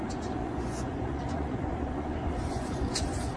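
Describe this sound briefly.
Steady, even outdoor background noise, heaviest in the low range, with a few faint clicks and ticks.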